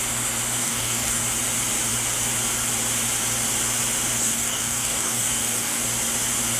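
Steady hiss of blowing air from workbench equipment, with a low electrical hum underneath; it grows a little louder just after the start and then holds even.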